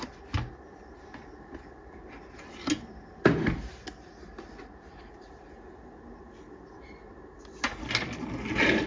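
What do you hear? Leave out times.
Scattered clicks and knocks of handling.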